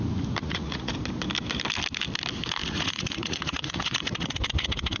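Water boiling hard in a steel canteen cup over an alcohol stove, with instant drink powder being shaken into it. The bubbles make dense popping and crackling that grows busier about three seconds in, over a low steady rush.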